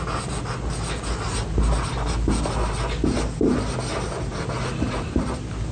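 Marker pen writing on a whiteboard: faint strokes with a few short taps as the tip meets the board.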